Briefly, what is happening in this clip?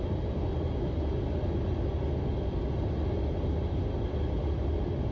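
Steady cockpit noise of an Embraer Phenom 300 on final approach with gear down and full flaps: rushing airflow and the hum of its twin turbofan engines, with a faint steady high whine over it.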